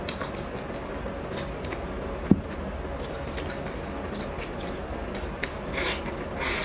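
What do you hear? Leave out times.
Close-miked eating sounds: chewing mouthfuls of rice and braised pork, with wooden chopsticks clicking and scraping against a porcelain bowl. A few sharp clicks stand out.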